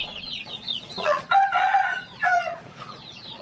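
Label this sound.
chick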